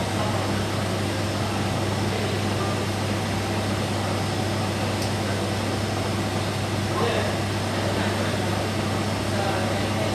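Steady low machine hum with a strong low tone, unchanging throughout. Faint voices come in briefly about seven seconds in.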